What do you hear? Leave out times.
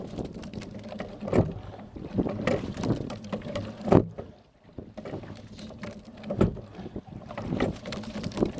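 Single sculling boat being rowed at race pace, heard from on board.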